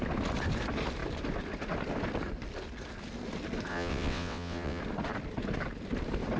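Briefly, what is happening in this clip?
E-mountain bike descending a dirt forest singletrack at race speed: a continuous rumble of tyres on the trail, with constant rattling and knocking from the bike over bumps and roots.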